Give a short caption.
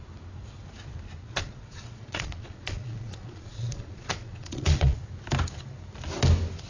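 Hands handling a clear plastic hard-shell laptop case: scattered sharp clicks and taps of the plastic, with stretches of rubbing and scraping as fingers wipe across the shell.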